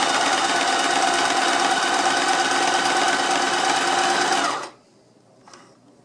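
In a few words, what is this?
sewing machine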